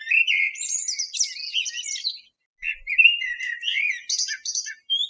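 Birdsong: a quick run of chirps, twitters and short whistles, with a brief pause about two and a half seconds in.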